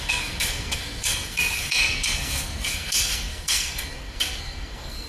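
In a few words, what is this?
footsteps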